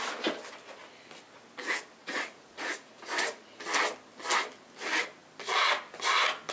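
A wallpaper spatula scraping and rubbing over wallpaper as it is pressed flat against the wall, in repeated strokes about two a second that grow louder near the end.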